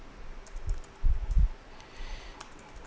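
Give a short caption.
Typing on a computer keyboard: irregular keystrokes, with a few dull thumps among them.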